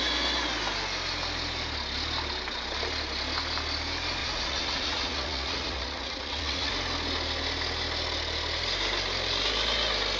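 Old propane-fuelled forklift engine running under heavy load, its speed rising and falling a few times as it works near the limit of what it can lift.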